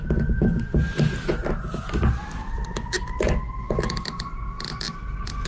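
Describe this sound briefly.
Sirens wailing, their pitch rising and falling slowly.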